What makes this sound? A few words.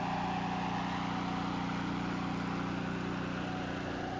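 power trowel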